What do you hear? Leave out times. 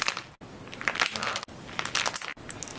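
Hardened plaster clay shell being cracked and crushed between the fingers: irregular, repeated crackling and crunching as the dry layer breaks into small flakes over soft clay.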